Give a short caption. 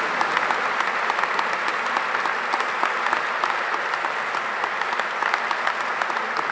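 Audience applauding.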